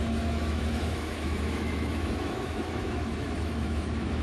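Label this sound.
excavator engine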